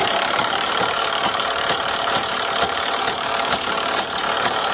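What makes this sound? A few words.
impact wrench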